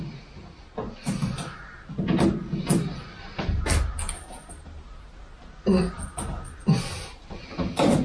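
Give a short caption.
Hand tool prying and scraping at the old, brittle rubber window seal of a VW T2 Bay camper van: a run of irregular clicks, knocks and short scrapes against the metal body and glass.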